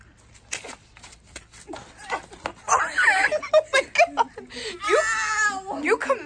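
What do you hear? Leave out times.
A few faint knocks.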